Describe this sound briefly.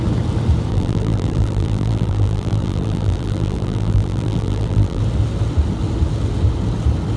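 Steady low rumble of a car driving at speed on a rain-soaked expressway: tyres on wet road and road noise heard inside the cabin.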